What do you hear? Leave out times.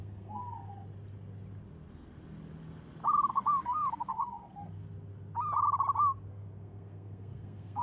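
Zebra dove cooing.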